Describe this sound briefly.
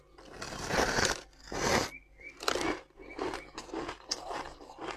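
A block of frosty ice being bitten and chewed: repeated crisp crunches and crackles.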